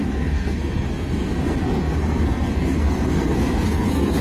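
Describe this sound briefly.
Empty open-top coal hopper cars of a freight train rolling past, their steel wheels rumbling and clattering steadily over the rails.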